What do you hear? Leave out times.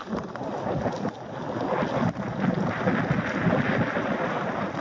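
Mountain bike running fast down a loose gravel trail: tyres rolling over stones, the bike rattling and clicking over the bumps, and wind buffeting the action-camera microphone.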